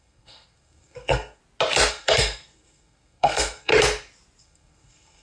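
Five short knocks of hands and tools on a wooden worktable: a single one, then two pairs.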